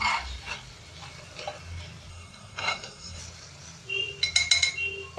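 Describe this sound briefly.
A metal spoon stirring thick curry in a metal pan, scraping and clinking against the pan in a few sharp, briefly ringing clinks.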